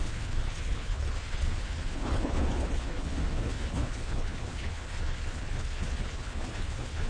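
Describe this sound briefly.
Rain falling steadily on a roof, individual drops ticking through a dense hiss, over a continuous low rumble of thunder that swells several times.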